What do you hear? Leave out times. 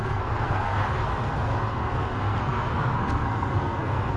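Steady road traffic heard from a bicycle.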